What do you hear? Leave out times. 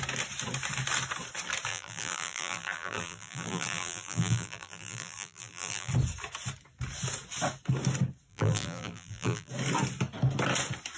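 A large sheet of origami paper crackling and rustling as it is folded and creased by hand. The crinkles come quick and irregular, with a few sharper snaps.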